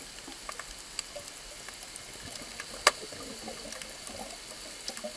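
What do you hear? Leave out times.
Underwater ambience picked up by a camera held below the surface: a low hiss with scattered sharp clicks and crackles.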